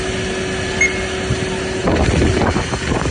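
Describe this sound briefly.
Volvo FE turntable ladder's diesel engine running steadily with a constant hum while the ladder is in use, driving its hydraulics.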